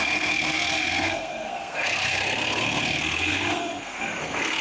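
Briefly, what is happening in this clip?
Tractor three-cylinder diesel engines working hard under load as a Massey Ferguson 7250 DI tows a Swaraj 744 and its rotavator, bogged in wet mud. The engine sound comes in repeated surges.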